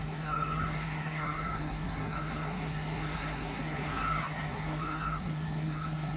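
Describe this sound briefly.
Hitachi ZW310 wheel loader's diesel engine running steadily as it works.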